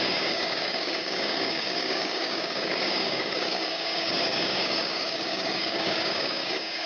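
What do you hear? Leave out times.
KitchenWorks electric hand mixer running steadily, its twin beaters whisking a thin cream-and-milk mixture in a glass bowl.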